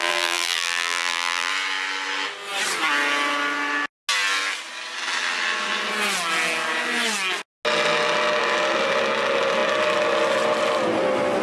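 Classic racing motorcycles at speed, the engine note falling in pitch as each bike goes by, in two passes that break off abruptly. About seven and a half seconds in, a motorcycle engine runs at a steadier pitch as a bike rides down the pit lane.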